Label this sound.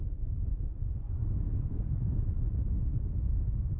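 car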